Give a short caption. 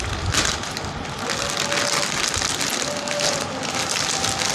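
Plastic courier mailer bag being torn open and crinkled by hand.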